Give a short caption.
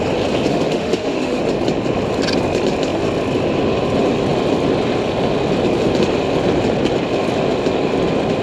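Dirt bike engine running as the bike rides along a singletrack trail, heard through a helmet-mounted camera as a steady mix of engine and rushing noise.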